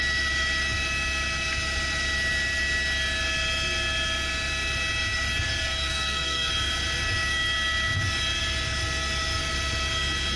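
Helicopter turbine and rotor running steadily in flight, heard from inside the cabin: a steady high whine over a constant low drone. Two small knocks come through, about five and a half and eight seconds in.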